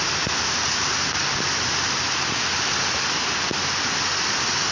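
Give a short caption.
Muddy floodwater pouring down a stepped concrete weir, a steady rushing of water with a few brief clicks.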